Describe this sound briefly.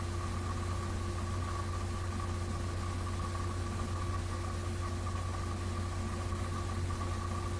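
Portable inverter generator running with a steady engine hum at one even pitch.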